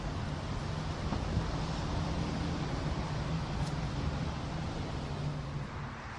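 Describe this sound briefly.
Steady road traffic noise.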